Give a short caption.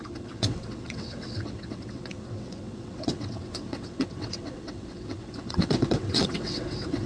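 A person quietly chewing forkfuls of chow mein noodles, with faint scattered clicks throughout.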